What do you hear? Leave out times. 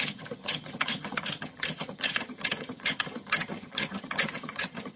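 Ratcheting wrench clicking in quick, evenly repeated strokes as it backs off a 12 mm nut.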